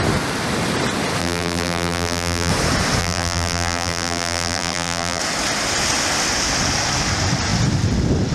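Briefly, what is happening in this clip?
Sea surf washing and breaking among rocks on a rocky shore, a steady rush of foaming water that swells and ebbs as each wave comes in.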